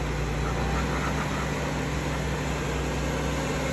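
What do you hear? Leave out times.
Lifted Jeep Wrangler's engine running at low, steady revs, a constant low hum, as it crawls slowly up a steep rock chute.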